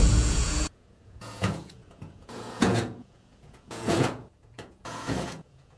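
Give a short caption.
Hand tools being picked up, slid and set down on the van's steel roof.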